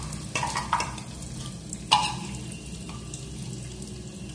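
Cumin and mustard seeds sizzling in hot mustard oil in a stainless-steel pan, with a few sharp pops as the mustard seeds crackle, the loudest about two seconds in.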